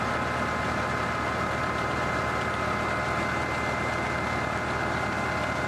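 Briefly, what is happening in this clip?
Massey Ferguson 240 tractor's three-cylinder diesel running steadily, driving a flour mill (atta chakki) through its PTO shaft and flat belt.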